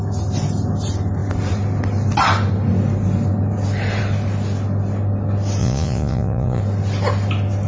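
A person coughs once, short and sharp, a little under two and a half seconds in, over a steady low hum.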